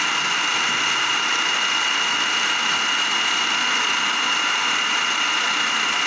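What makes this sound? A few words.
food processor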